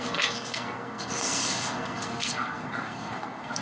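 Sheets of printer paper rustling as a page is turned, with a few sharp crackles and a brief hissy rustle about one and a half seconds in.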